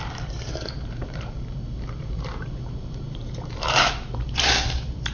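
A man drinking from a large paper fast-food soda cup, close to the microphone: two short, noisy sips about three and a half and four and a half seconds in, after faint sounds of the cup being handled.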